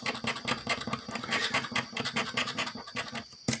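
A round plastic scratcher disc rubbed in quick back-and-forth strokes across a scratch-off lottery ticket, scraping off the coating. It stops briefly near the end, then gives one sharp tick.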